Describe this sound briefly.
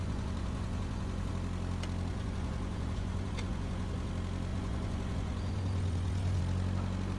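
Ford 8N tractor's four-cylinder flathead petrol engine running steadily.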